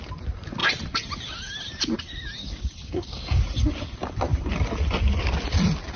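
Macaques squealing and grunting with a few sharp knocks and scuffs. The calls are loudest from about a half to two and a half seconds in, then quieter scattered sounds follow.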